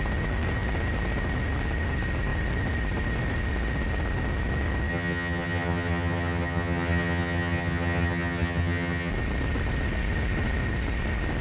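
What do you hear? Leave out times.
Helicopter in flight, heard from aboard: a steady deep engine and rotor drone with a constant high whine running through it.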